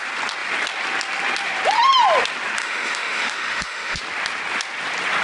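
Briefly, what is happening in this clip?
Audience applause.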